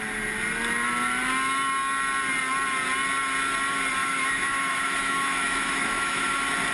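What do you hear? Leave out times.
Ski-Doo snowmobile's two-stroke engine, heard from on the sled, revving up and down over and over as it rides through drifts.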